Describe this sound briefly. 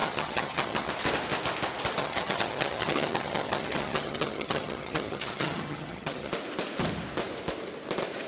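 Daytime firework battery of firecrackers strung on lines over a street, going off as a dense, continuous rattle of rapid cracks.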